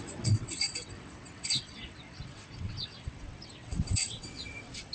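Small birds chirping in short, scattered calls, with a few sharp clicks and soft low knocks mixed in.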